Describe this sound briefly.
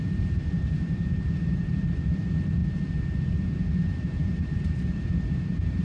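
Steady low roar of an Airbus A380-800's four jet engines and airflow heard inside the passenger cabin during the climb-out, with a thin steady high tone throughout.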